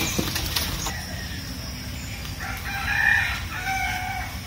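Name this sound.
rooster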